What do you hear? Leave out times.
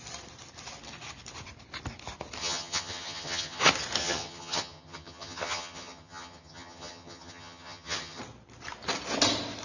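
Plastic wrapping crinkling and rustling in irregular bursts while a chrome pop-up sink drain fitting is handled, with a few light clicks.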